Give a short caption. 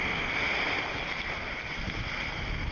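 Jet ski running at speed over choppy water.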